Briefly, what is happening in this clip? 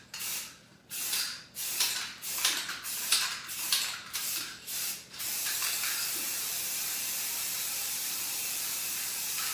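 Aerosol spray can of Rust-Oleum frosted-glass coating spraying a coat onto glass door panes.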